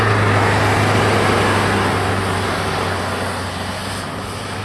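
Stock diesel UAZ Patriot's engine running at a steady pitch as the SUV drives past through snow and away up the track, fading steadily.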